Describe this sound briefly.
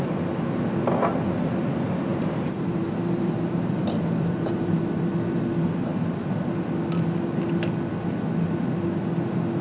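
Metal connecting rods and their caps clinking now and then as they are handled and set down on a workbench, over a steady machine hum.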